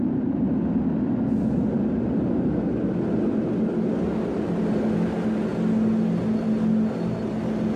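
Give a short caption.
SEPTA Kawasaki light-rail trolley cars running through an underground station: a steady, loud rumble of wheels on rail with a low motor hum.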